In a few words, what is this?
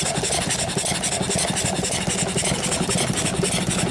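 engine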